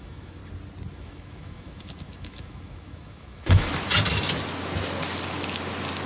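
Plastic model-kit parts being handled: faint light clicks at first, then a sudden knock a little past halfway through, followed by the light clatter of a clear plastic parts sprue being picked up and moved.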